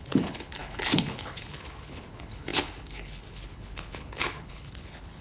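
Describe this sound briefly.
Rustling of cloth and paper being handled, with about half a dozen sharp clicks and knocks scattered through it and quieter stretches in between.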